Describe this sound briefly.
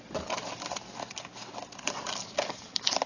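A cardboard trading-card blaster box being handled and turned over by hand: irregular light taps, scrapes and crinkling.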